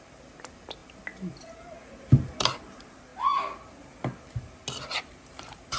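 A metal spoon stirring and scraping through grapefruit segments in a ceramic bowl, knocking against the bowl several times. The loudest clink comes about two seconds in.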